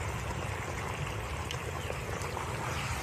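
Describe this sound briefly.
Pomfret simmering in chili sauce in a frying pan over a wood fire: a steady bubbling sizzle with small crackles.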